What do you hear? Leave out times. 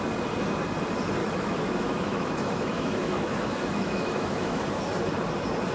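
Wide-format roll-to-roll UV printer running steadily, its print-head carriage traversing back and forth across the 3.2 m gantry, a constant mechanical whir with a faint steady whine, over the general noise of an exhibition hall.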